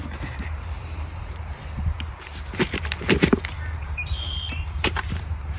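Wet, husk-covered black walnuts tumbling out of a plastic pot onto potting soil and being shifted by hand: scattered dull knocks and clicks with soft rustling.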